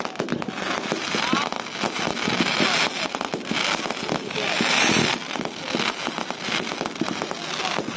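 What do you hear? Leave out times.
Aerial fireworks going off in a continuous, rapid run of bangs and crackling bursts.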